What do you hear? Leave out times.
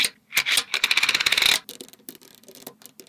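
Small neodymium magnet balls clicking and clinking as they snap together and are pressed into place, in quick runs of sharp clicks broken by brief silences. A few stretches of sliding, scraping noise come from blocks of balls moving over a plastic card.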